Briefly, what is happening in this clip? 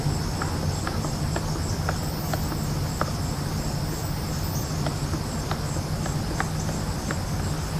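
Insects chirring steadily on one high note over a low steady hum.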